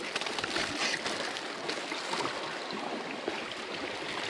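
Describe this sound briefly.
Seawater washing and trickling among rocks and pebbles, a steady rushing hiss.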